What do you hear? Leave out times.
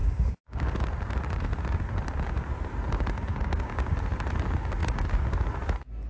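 Wind buffeting the microphone with road noise from a moving car, a dense low rumble with scattered crackles.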